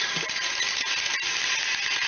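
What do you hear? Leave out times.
Home pump espresso machine at work.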